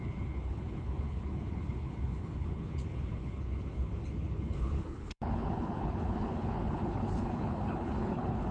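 Steady airliner cabin noise in flight: the low, even noise of the jet engines and airflow. It cuts out for an instant about five seconds in.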